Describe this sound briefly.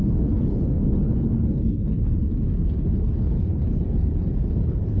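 Jet airliner cabin noise: a steady, loud roar of engines and rushing air while climbing out.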